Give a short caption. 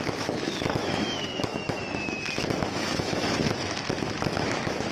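Aerial fireworks display: a dense, continuous run of bangs and crackling bursts.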